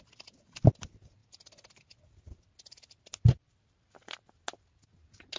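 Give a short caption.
Handling of fabric and craft materials.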